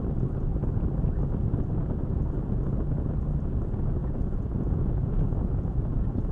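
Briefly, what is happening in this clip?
Steady low rumble of a car's road and engine noise, heard from inside the moving car through a dashcam microphone.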